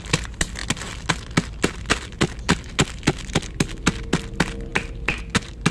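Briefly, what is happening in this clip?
Wooden pestle pounding shallots in a plastic bag on a stone slab to crush them open.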